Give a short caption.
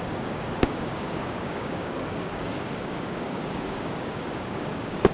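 Steady wind ambience of a snowy winter forest.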